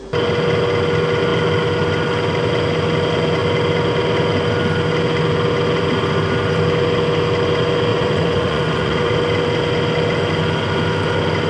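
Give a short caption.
Bridgeport milling machine's spindle driving a Dorian right-angle attachment, running steadily with a whine of several even tones from its bevel gears while a twist drill bores a side hole.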